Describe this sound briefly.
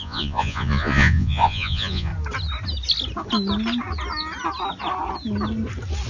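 A flock of chickens, hens and young chicks, clucking and peeping while they peck at scattered feed. Many short high calls run throughout.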